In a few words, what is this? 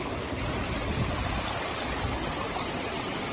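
stream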